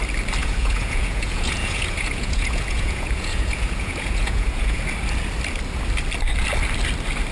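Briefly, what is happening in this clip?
Sea kayak paddled through choppy water: paddle strokes and water lapping and splashing against the hull, over a steady low rumble.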